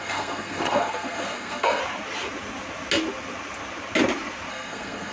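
Metal ladle knocking against an aluminium cooking pot while stirring: three sharp clinks about a second apart in the second half, over a faint steady hiss.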